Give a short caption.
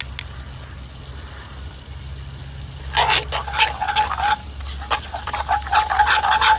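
Metal spoon stirring and scraping melted butter around a steel pan on a portable gas stove.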